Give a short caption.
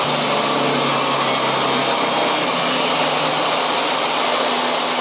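Portable table saw running and ripping pallet boards into narrow strips: a steady loud whine of blade and motor whose pitch dips slightly and recovers as the wood is fed through.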